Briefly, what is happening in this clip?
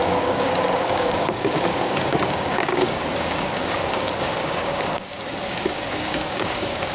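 Scattered sharp plastic clicks, snaps and knocks as the cabin air filter access cover and the glove box of a 2011–2016 Scion tC are fitted back into place, over a steady background hiss.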